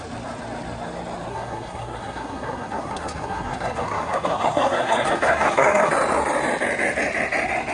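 G-scale garden model train rolling past on its track: the running noise of its wheels on the rails grows louder to a peak about five and a half seconds in, then fades as the cars go by.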